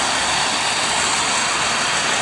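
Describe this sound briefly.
Street traffic on a wet road: tyres hiss on the wet asphalt while truck, van and car engines run at low speed. The sound is broken by a few sudden cuts.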